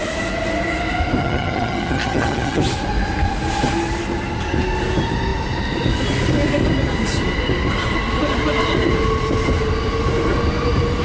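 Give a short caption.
Electric commuter train running, its traction motors whining in several tones that rise steadily in pitch as it picks up speed, over a low rumble of the wheels and scattered clicks from the rails.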